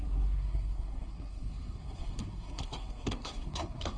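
Wind buffeting the camera microphone with a low rumble, then a run of irregular sharp taps and knocks starting about two seconds in.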